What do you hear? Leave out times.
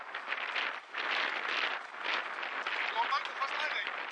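Wind buffeting the microphone beside a main road, with road traffic passing. Low rumbling gusts come at intervals.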